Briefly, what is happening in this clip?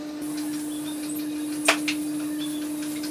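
Marking out a wooden board by hand: short taps, clicks and scrapes of a pencil, a wooden compass and a steel ruler on the wood.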